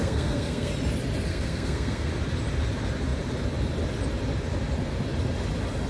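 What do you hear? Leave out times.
Freight cars of a long mixed freight train rolling past: a steady, loud rumble of steel wheels on rail.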